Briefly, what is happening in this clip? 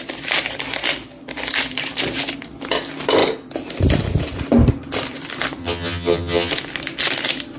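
Foil-lined plastic snack-cake wrappers crinkling and crackling as they are snipped open with scissors and peeled back, in a dense, irregular run of sharp crackles.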